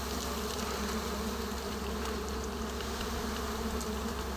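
A colony of dwarf honey bees (Apis florea) buzzing steadily around their exposed comb as the nest is handled.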